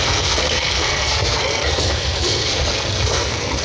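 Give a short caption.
Diesel freight locomotives, an MLW RS-18 leading, running past close by with a loud steady engine drone.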